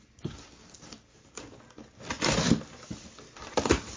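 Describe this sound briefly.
A cardboard shipping box being opened by hand.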